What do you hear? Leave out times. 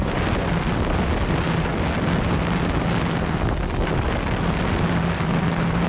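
Multirotor drone's motors and propellers buzzing steadily, with a low hum that shifts slightly in pitch, mixed with wind noise on the microphone.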